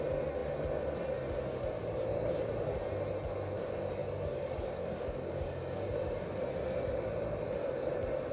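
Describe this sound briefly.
Gas torch flame burning steadily, its hiss unbroken throughout, as it heats a rusted part held in a vise.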